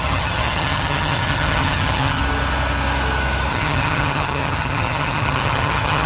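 Flatbed tow truck's engine idling steadily, a constant low hum.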